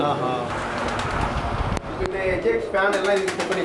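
Fantail pigeons cooing in a loft, with two sharp clicks about two seconds in.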